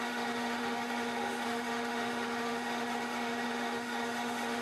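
Drill press running steadily with a constant hum, spinning a wooden awl handle while 60-grit sandpaper is held against it, adding an even sanding hiss.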